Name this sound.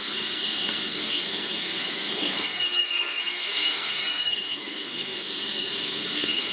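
cross-cut saw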